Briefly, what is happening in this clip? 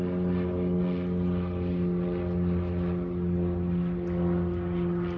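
Steady engine drone, one low even hum.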